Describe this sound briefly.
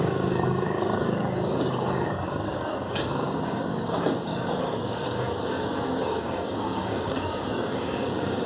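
Men's voices talking over steady outdoor street noise with vehicle sounds, broken by a few short knocks.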